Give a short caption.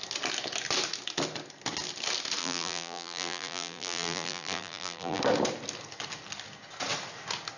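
Clear plastic wrapping film crinkling and rustling as it is handled and pulled around a cardboard box, with a few knocks of the boxes on the table.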